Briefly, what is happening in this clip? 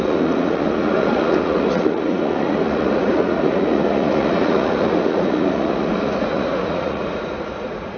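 Alstom Citadis light-rail tram passing close by.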